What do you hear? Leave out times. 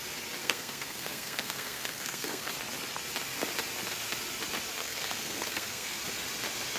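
White bengal flare with titanium sparks burning: a steady hiss with scattered faint crackles, growing slowly louder.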